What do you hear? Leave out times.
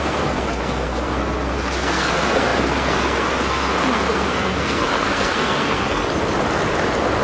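Small waves washing in over the shallows and sand, each wash swelling and easing away in three long surges.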